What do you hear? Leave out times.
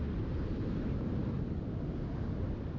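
Ocean surf breaking and churning into whitewater close around a camera held at water level: a loud, continuous rush of waves.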